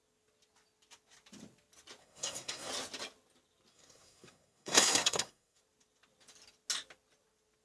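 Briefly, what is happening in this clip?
Spiral CFL bulbs' glass tubes and plastic bases clattering and rustling against each other in a cardboard box as they are handled, in irregular bursts.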